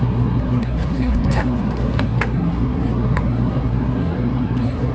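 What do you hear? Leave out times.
Nylon backpack lining rustling and an inner zipper being drawn as hands open and search the bag's compartments.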